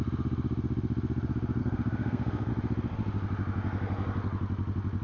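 2009 Kawasaki ER-6n's parallel-twin engine running steadily with an even, close-spaced pulsing. Its note shifts a little about three seconds in.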